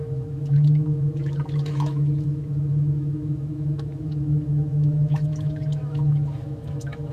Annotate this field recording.
sound of church bell and washing resonated in metal container. Sony MS mic, Dat recorder